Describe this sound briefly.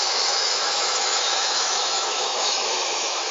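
Maktec 2000-watt cut-off saw with a 7-inch, 100-tooth aluminium-cutting blade, running and cutting through cattle bone in a homemade bone-cutting machine: a loud, steady, high whine.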